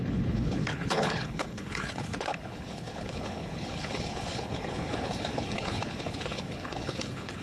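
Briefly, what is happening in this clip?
Skateboard rolling on smooth concrete, with several sharp clacks of the board hitting the ground.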